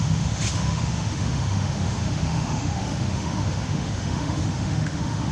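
A steady low outdoor rumble with an even hiss over it, unbroken throughout, with a couple of faint clicks.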